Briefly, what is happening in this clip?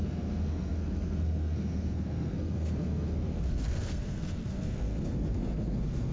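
Airbus A320 cabin noise during landing.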